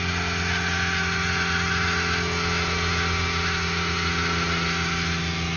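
Small electric fuel pump running with a steady buzzing hum while bleeding a Humvee's diesel fuel system, sucking air out of the lines. Frothy diesel mixed with air hisses out of the outlet hose into a bucket.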